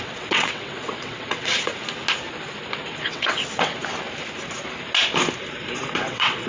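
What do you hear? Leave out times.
Soft, sticky dough being kneaded by hand in a stainless steel bowl.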